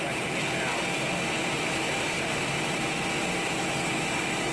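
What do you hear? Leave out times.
Giddings & Lewis 84 CNC vertical turning lathe running under power: a steady machine drone with a constant hum and a high whine.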